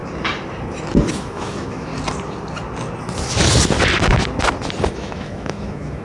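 Close-miked eating of crispy fried chicken: chewing with a cluster of crunches and mouth clicks about three and a half to five seconds in, after a single soft thump about a second in.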